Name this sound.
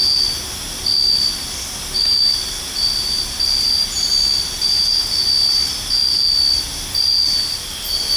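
insect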